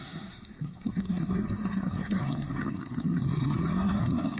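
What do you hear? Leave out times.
Scuba diver breathing through a regulator underwater.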